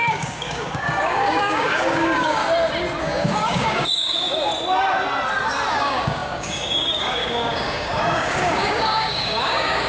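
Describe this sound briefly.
Basketball game sounds in an echoing gym: many short squeaks of sneakers on a hardwood court, and a basketball being dribbled, with players' and coaches' voices calling out.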